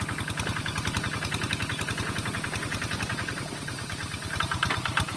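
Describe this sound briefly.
Single-cylinder diesel engine of a two-wheel walking tractor running steadily with a fast, even firing beat as it pulls its cage wheels through paddy mud.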